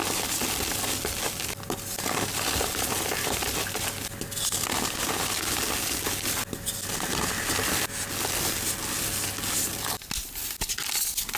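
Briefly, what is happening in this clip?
Blocks of gym chalk crushed and crumbled between the fingers.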